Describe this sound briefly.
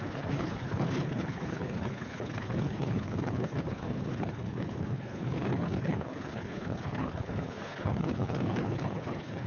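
Helicopter coming in to land, its rotors and engines running loudly.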